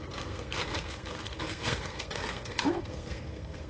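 Plastic packet of pancit canton instant noodles crinkling and rustling in the hands as it is emptied, with scattered light crackles.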